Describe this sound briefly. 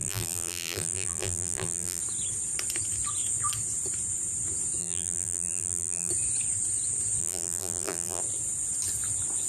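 Steady high-pitched insect chorus, a continuous trill, with a few faint bird chirps.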